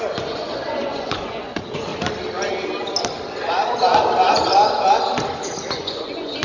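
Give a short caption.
Basketball being dribbled on a hardwood gym floor, sharp bounces echoing through a large hall, with sneakers squeaking as players run.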